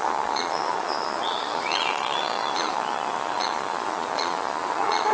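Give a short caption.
Birds chirping outdoors.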